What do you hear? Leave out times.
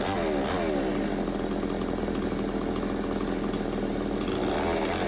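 A chainsaw running hard.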